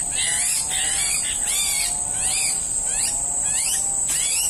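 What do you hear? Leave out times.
Bird-call lure recording played through a small portable speaker.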